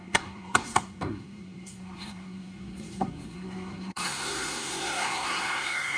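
Workshop sounds: a few sharp knocks and clicks over a low steady hum, then a sudden change about four seconds in to a power tool working wood, a steady high whine with a rasping hiss.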